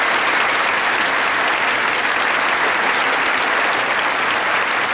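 Studio audience applauding, a steady dense clapping that eases slightly near the end.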